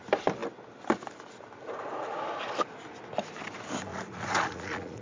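Handling of a rigid cardboard trading-card box and a hard plastic card holder: scattered clicks and taps, with a brief scraping rub as the lid and packing are worked. A low steady hum comes in about three and a half seconds in.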